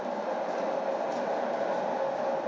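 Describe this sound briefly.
Rail-guided public lift car of the Via Balbi–Corso Dogali ascensore travelling along its track through the tunnel: a steady running noise with a constant hum.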